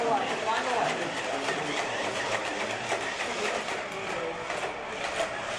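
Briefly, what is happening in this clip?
Indistinct chatter of onlookers over the whir of a small robot's electric drive motors and the clatter of its spoked wheel-legs striking the floor as it drives.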